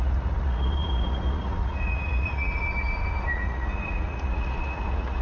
Ostrava-Mariánské Hory a Hulváky, Česká republika - Oni si hrajou
On the cargo station with a friend, but alone in a mysterious place.